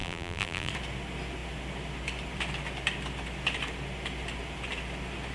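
Computer keyboard keys tapped slowly and irregularly, scattered single keystrokes, over a steady low electrical hum.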